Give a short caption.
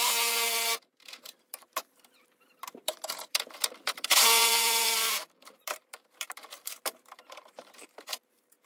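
Metal parts and tools clinking and clattering as they are handled.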